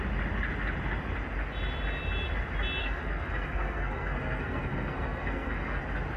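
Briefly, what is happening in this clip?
ICF coach running at speed behind a WDM3A diesel locomotive: a steady rush and rumble of wheels on the track, with the locomotive's engine working ahead.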